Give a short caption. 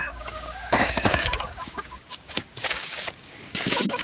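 Hens clucking in short, scattered calls, with some rustling noises in between.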